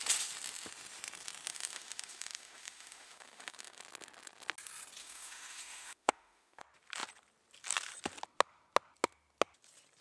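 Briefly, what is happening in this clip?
Scattered small taps and a quick run of sharp ticks.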